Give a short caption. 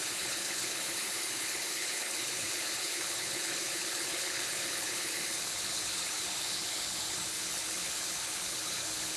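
2x72 belt grinder running steadily, its ceramic belt spinning over a 4-inch contact wheel with a constant hum and hiss.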